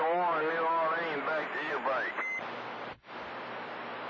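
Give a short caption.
A distorted, warbling voice comes through a CB radio receiver picking up channel 28 skip, and ends with a short steady beep. After a brief dropout the signal is gone, leaving steady radio static hiss with a faint hum.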